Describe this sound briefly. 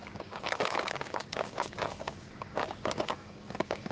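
Fingernails scratching and tapping on a plastic pencil box, making runs of rapid clicks.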